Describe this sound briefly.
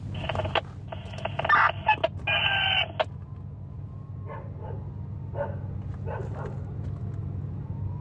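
Radio scanner audio.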